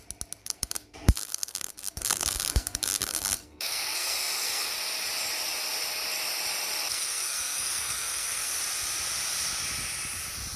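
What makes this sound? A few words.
angle grinder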